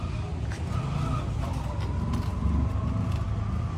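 A steady low rumble of a motor vehicle.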